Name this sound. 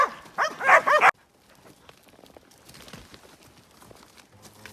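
cattle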